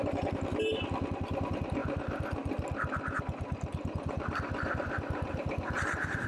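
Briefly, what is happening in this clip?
Motorcycle engine running at low revs with a rapid, even beat.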